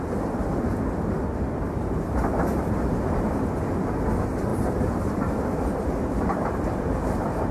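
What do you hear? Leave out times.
Train running steadily along the track: a continuous low rumble with faint, irregular clicks from the wheels over the rails.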